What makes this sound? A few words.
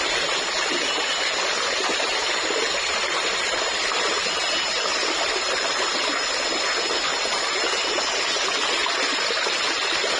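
stream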